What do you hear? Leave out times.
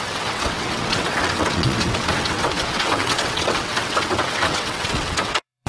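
Heavy rain pouring down with a dense, steady hiss, in three stretches cut together with two brief dropouts. In the last stretch, heard from inside a car, the rain comes as a rapid, uneven patter of sharp hits.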